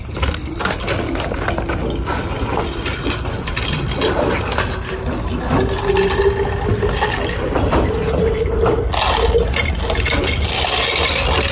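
Liquid being poured from a clear plastic cup, with small clicks and crinkles from the cup being handled and a steady pouring tone through the middle. There is a sharp knock about nine and a half seconds in and a louder noisy rush near the end as the cup is tipped upside down.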